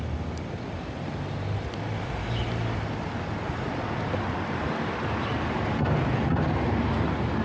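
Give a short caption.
Street traffic noise: a vehicle's engine running steadily.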